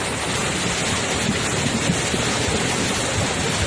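Flash-flood water rushing across a road: a loud, steady wash of water noise with no breaks.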